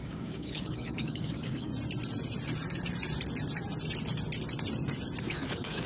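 Luffa (sponge gourd) vine leaves rustling and brushing against the phone as a hand reaches in and grips a gourd: a steady hiss of many small crackles that picks up about a second in.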